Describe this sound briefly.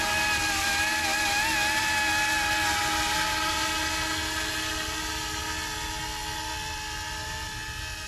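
Electric RC scale Coast Guard helicopter in flight: a high motor whine with a slight waver over the rush of the rotors.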